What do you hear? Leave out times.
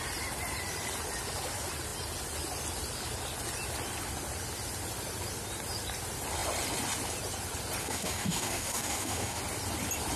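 An adult elephant and a calf playing in muddy river water: soft sloshing and churning.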